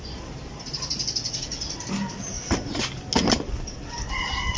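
Rustling and a few soft knocks from a phone being handled and turned around, over faint high chirping.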